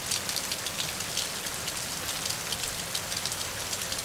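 Steady rain falling: a soft even hiss dotted with many small, sharp drop impacts.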